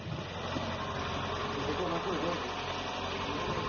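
Freshly rebuilt four-cylinder 2.0 engine of a 2012 VW Jetta A4 idling steadily just after its first start. It has a light clatter from the hydraulic lifters, which are still filling with oil.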